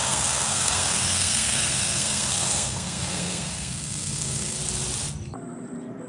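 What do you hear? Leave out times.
Steady hiss of water on a soaked shag rug being washed, with a low hum underneath.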